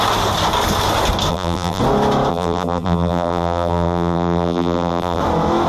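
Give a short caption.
Race car's engine heard from inside the car, revving up and down as it accelerates through the gears on the track.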